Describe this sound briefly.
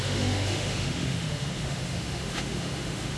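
A motor vehicle's engine passing close by.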